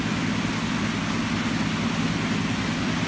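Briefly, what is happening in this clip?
Boat motor running steadily under way, a low even engine drone over a steady rushing hiss of water and wind.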